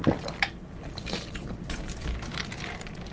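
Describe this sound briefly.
Close-miked mouth sounds of sipping cola through a straw and swallowing, with a few soft wet clicks.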